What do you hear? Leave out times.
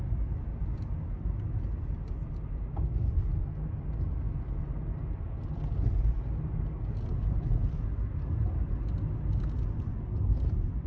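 Steady low rumble of a car on the move, engine and tyre noise heard from inside the cabin.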